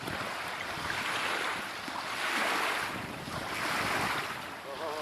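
Wind on the microphone and water noise, swelling and fading in a few surges.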